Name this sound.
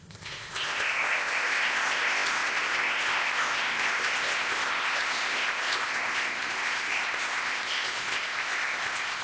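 applause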